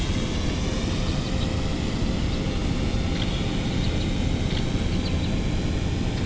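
Ford Bronco Sport's engine running as a steady low drone while the SUV crawls slowly over rough dirt ground.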